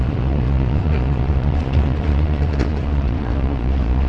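Steady low rumble of engine and road noise inside a moving vehicle's cabin at highway speed, with a few faint clicks.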